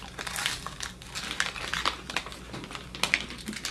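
Crinkling of a small individually wrapped wafer's wrapper being handled and torn open, in many short irregular crackles.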